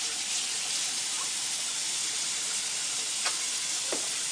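Steady hissing noise, with two faint clicks in the second half.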